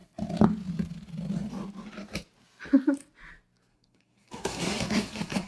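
A cardboard shipping box being handled and cut open, rasping and scraping in two stretches of a second or two each.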